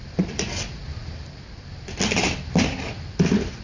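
A few faint, short taps and scrapes as thin screen panels, a metal backing sheet and glass sheets, are handled and set down on a wooden table.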